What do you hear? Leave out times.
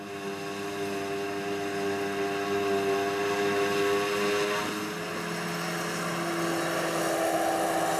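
Claas Jaguar forage harvester and Fendt 930 tractor with silage wagon working at close range: engines running under load with a steady whine, over a loud rushing hiss of chopped grass blown through the harvester's spout.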